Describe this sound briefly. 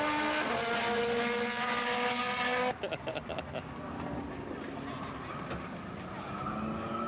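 Car engines revving and accelerating.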